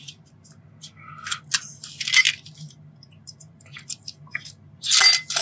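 Small sharp clicks and scrapes of a die-cast toy car being pried apart with a small screwdriver, its rivets drilled out, as the base comes away from the body; a louder clatter of clicks a little after five seconds.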